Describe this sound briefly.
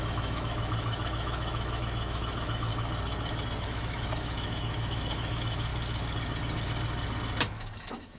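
The 1972 GMC pickup's 402 big-block V8 idles steadily at about 1000 rpm.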